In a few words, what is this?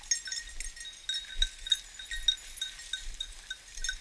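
footsteps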